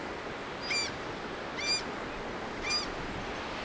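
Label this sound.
engine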